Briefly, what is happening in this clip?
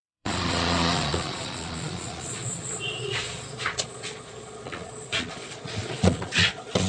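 Handling noise in a refrigerator's freezer compartment.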